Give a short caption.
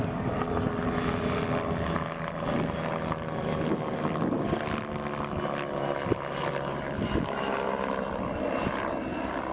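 MBB Bo 105 twin-turbine helicopter flying display manoeuvres overhead. Its rotor and turbines make a loud, steady sound whose pitch shifts now and then as it climbs and turns.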